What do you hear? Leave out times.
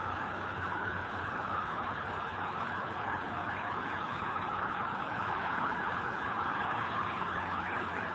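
Several emergency vehicle sirens wailing at once, their pitch rising and falling and overlapping, over a steady background noise.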